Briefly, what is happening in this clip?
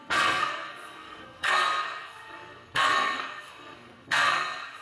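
Trap bar loaded with 330 lb of iron plates clanking down at the bottom of each deadlift rep.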